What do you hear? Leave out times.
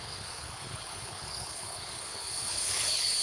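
KDS 450 electric RC helicopter in flight: a steady high-pitched motor and rotor whine over a low hum.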